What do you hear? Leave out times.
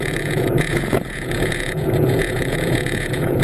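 Steady rush of wind and rolling noise from a blokart land yacht under sail.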